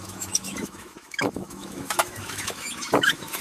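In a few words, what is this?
taps and squeaks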